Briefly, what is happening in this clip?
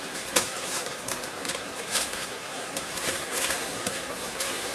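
Schipperke puppies' paws scuffing and rustling on newspaper and a puppy pad, with a few light clicks, over a steady hum.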